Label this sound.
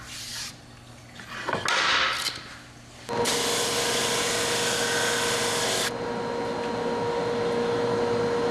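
table saw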